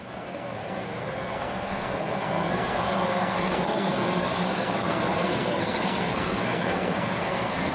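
Large-scale model diesel locomotive and its autorack cars rolling past on the track, the wheel-on-rail rumble growing louder as the train comes close, over the steady murmur of a crowded exhibition hall.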